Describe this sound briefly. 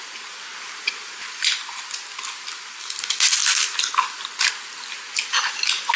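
Crisp crackling of a raw napa cabbage leaf being torn and handled, in short bursts.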